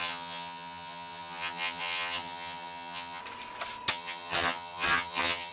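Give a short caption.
Xerox A Color 935 colour copier running with its covers off.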